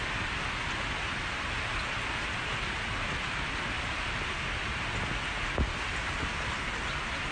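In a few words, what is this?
background noise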